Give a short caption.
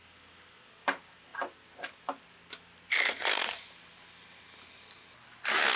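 Cordless power wrench run in bursts to tighten the nuts holding a spare tire onto its hitch-mounted carrier: a few light metal clicks.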